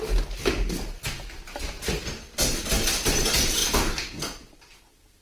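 Hurried footsteps thumping and knocking on wooden stairs and floorboards, then scraping and rattling as a door is worked. The sound dies away about four and a half seconds in.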